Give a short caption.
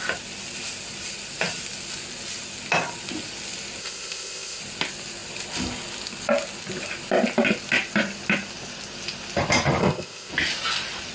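Chicken fried rice being stirred and turned with a spatula in a large pan: a steady low sizzle under scattered knocks and scrapes of the spatula against the pan.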